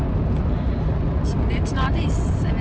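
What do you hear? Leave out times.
Steady low rumble of engine and tyre noise inside a moving car's cabin, with stretches of quiet talk over it.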